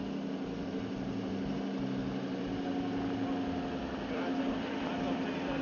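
Lenco BearCat armoured police truck's engine running steadily as the vehicle rolls slowly forward on a dirt track, a constant low hum.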